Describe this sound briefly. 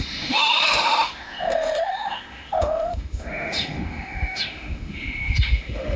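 A sheep bleating several times in short calls.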